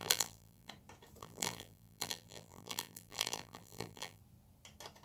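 Irregular light metal clicks and clinks as a rotisserie spit clamp is fitted and tightened onto the spit rod.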